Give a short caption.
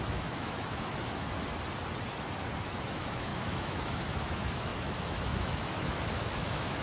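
Wind blowing as a steady rushing hiss.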